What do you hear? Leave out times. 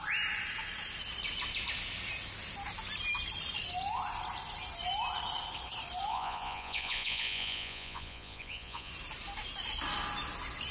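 Tropical rainforest ambience: a steady, high-pitched insect buzz, with a bird repeating a sweeping whistled call, mostly in runs of three.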